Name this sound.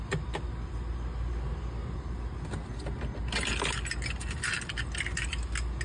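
keys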